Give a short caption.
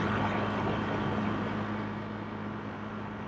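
A moving vehicle driving along a road.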